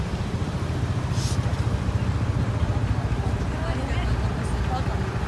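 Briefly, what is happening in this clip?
Street traffic ambience: car and bus engines running in slow traffic with a steady low hum, and indistinct chatter of passers-by.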